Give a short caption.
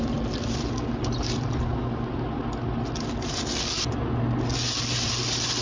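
Water dripping and trickling as blanched spinach is squeezed out by hand over a stainless steel colander in a sink, with a few sharp clicks and knocks of utensils.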